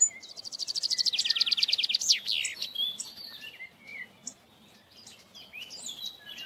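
Songbird singing: one fast trill about half a second in that steps down in pitch partway and ends in a quick downward flourish, followed by scattered faint chirps from other birds.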